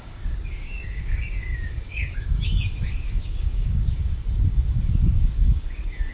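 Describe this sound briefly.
Outdoor ambience.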